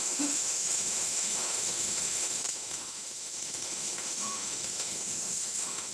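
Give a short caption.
Green chillies, curry leaves and mustard and cumin seeds sizzling in a little hot oil in a wok: a steady high frying hiss.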